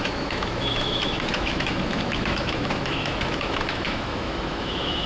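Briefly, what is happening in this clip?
Typing on a computer keyboard: a long run of key clicks in uneven quick bursts with short pauses between them.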